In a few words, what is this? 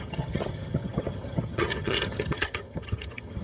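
footsteps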